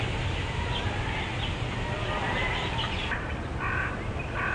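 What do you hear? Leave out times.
Wild birds chirping in short, high notes over a steady outdoor background rumble.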